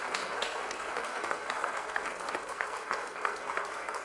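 Audience applauding, many hands clapping in a steady, even patter.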